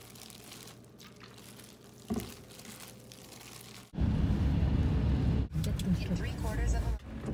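Hands in plastic gloves tossing glass noodles and vegetables (japchae) in a stainless steel bowl, the gloves and noodles crinkling and rustling. A little over halfway through this stops abruptly and a much louder low rumble takes over.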